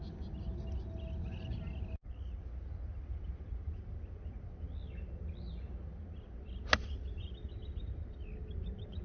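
A golf club striking the ball once on a fairway shot, a single sharp crack about seven seconds in. Birds chirp faintly over a steady low rumble of wind on the microphone.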